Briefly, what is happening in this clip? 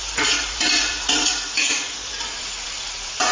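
A steel ladle scraping pieces of lightly fried arbi (taro root) off a steel plate into a steel kadhai and stirring them: about seven short, sharp scrapes and clatters, over a low sizzle of masala frying in the pan.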